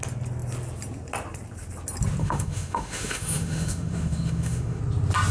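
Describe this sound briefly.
Metal spoon clinking and scraping on a griddle (tawa) as ghee is spread over a cooking paratha.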